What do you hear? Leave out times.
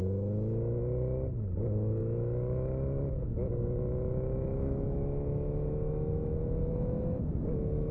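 Motorcycle engine pulling away.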